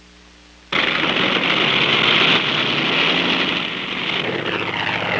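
Biplane's propeller engine running, cutting in suddenly about half a second in and continuing steadily.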